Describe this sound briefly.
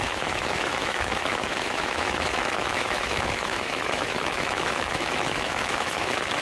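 Steady rain falling: an even, dense hiss of many small drop ticks that holds at one level throughout.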